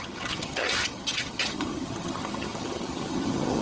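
Feet scuffing and stepping on gritty asphalt during karate kata footwork: a quick run of short scrapes in the first two seconds, the loudest a little under a second in, then only steady background hiss.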